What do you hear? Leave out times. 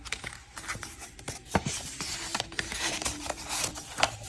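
Paper envelopes and banknotes being handled.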